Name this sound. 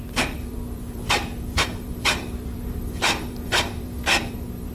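snaps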